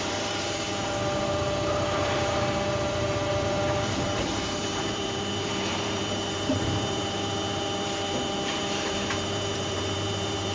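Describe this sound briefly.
Injection moulding machine running through a moulding cycle with the mould closed: a steady machine hum with several held tones.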